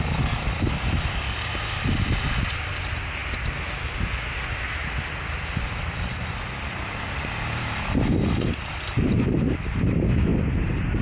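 A small motorcycle riding across a grass field, its engine heard from a distance, under wind buffeting the microphone. The low gusts come strongest a little past the middle.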